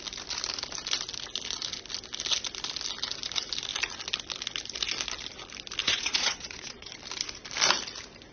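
Clear plastic wrap around a stack of trading cards crinkling and tearing as it is pulled off by hand, with one louder crackle near the end.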